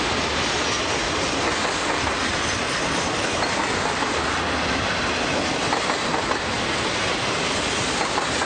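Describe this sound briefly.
Double-stack intermodal well cars of a Canadian Pacific freight train rolling past, their steel wheels on the rails making a steady, unbroken noise.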